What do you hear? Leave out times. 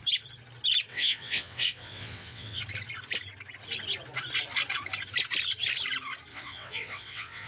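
A flock of budgerigars chattering and squawking, many short calls in quick succession overlapping without pause.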